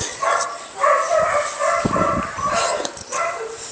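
A dog whining, a string of short high-pitched cries about once a second.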